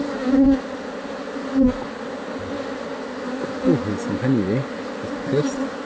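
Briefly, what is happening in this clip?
Honeybees humming steadily around an opened Langstroth hive.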